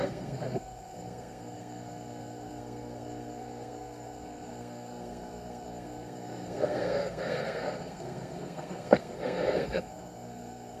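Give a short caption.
A man's short breathy gasps and sighs, in three brief clusters, over a steady electrical hum.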